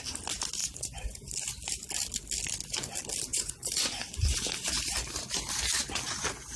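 Pink paper being torn open along a strip by hand: a run of short rips and paper rustling, the loudest about three and a half seconds in.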